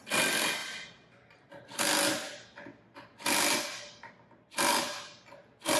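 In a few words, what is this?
power driver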